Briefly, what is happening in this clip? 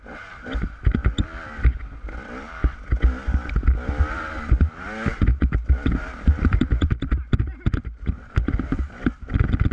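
Continuous jolting, rattling and low rumble from a ride along a rocky dirt singletrack, with the camera shaken by the rough ground.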